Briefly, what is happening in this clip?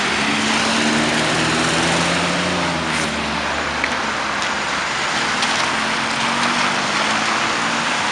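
Road traffic: cars and trucks driving through an intersection on wet pavement, with a steady wash of tyre and engine noise.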